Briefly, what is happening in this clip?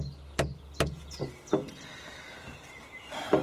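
A loose hydraulic joystick being handled in a tractor cab.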